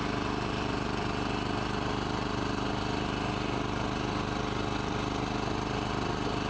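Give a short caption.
Two-stage snowblower engine running steadily under load while it clears snow, throwing it out of the chute.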